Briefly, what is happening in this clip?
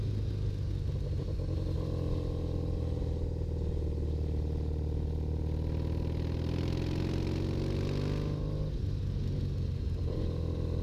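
Triumph motorcycle engine running under way.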